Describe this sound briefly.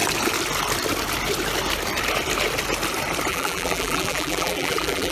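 Running water trickling steadily, as from a small stream or water flowing between paddy fields.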